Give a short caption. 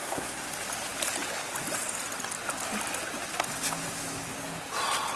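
Water splashing and trickling with scattered sharp clicks as a large fish is lifted from the lake onto the bank.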